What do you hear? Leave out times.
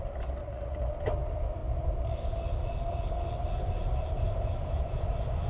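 Steady, loud low rumble of a running vehicle.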